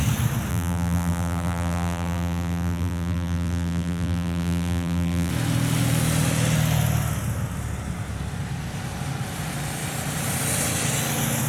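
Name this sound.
vehicle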